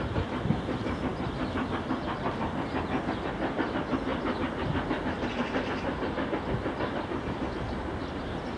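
LMS 8F 2-8-0 steam locomotive 48151 and its train heard running unseen along the line, a steady clatter of wheels on the rails.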